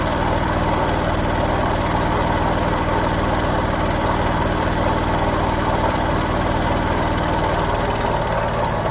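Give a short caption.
Indesit front-loading washing machine spinning, its drum turning fast with a loud, steady hum.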